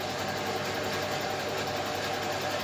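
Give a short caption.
Hobby metalworking machine tool running steadily under load, a motor whine with an even cutting noise, as the weld beads and corners are machined off a welded steel part.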